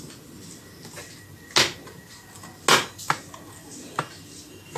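Sharp clicks and taps as a replacement drum cleaning blade is pressed and seated into its mounting channel on a Kyocera TASKalfa drum unit: two loud clicks about a second apart, then three fainter taps.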